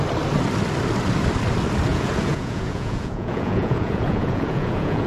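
Mountain stream rushing over boulders and small rapids: a steady rush of water, dipping briefly about two and a half seconds in.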